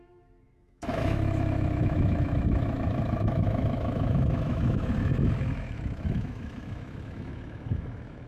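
A string quartet's final chord dies away into about a second of silence. Then a Volkswagen Golf hatchback's engine and tyres are heard as it drives off, the sound slowly fading as the car moves away.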